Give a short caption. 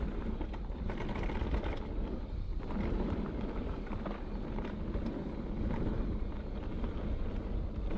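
Mountain bike running fast down a dirt trail: a continuous rush of tyre noise over packed earth and roots, with frequent clicks and rattles from the bike, and a deep rumble of wind on the microphone.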